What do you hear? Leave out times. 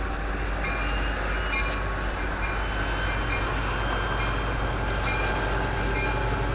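Amtrak Talgo passenger train hauled by a diesel locomotive, passing at low speed: a steady rumble of engine and wheels on the rails, with short high-pitched ticks recurring through it.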